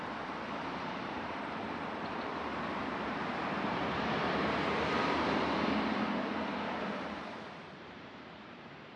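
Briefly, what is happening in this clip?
Steady rushing road traffic noise.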